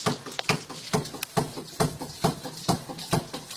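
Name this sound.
water pump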